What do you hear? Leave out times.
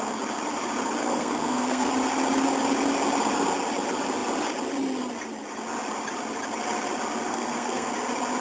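Truck engine pulling up through the gears.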